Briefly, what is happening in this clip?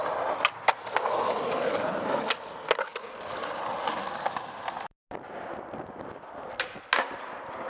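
Skateboard wheels rolling over concrete, with sharp clacks of the board hitting the ground and landing. The sound breaks off abruptly a few times where the takes are cut together.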